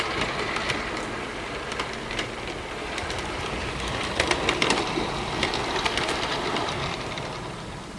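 HO-scale model train with a steam locomotive model running past on the layout track: a steady running noise with scattered sharp clicks from the wheels on the track. It is loudest about halfway through as the locomotive passes and fades near the end.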